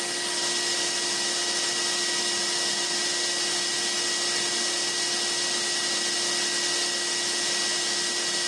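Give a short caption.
CNC router spindle spinning up.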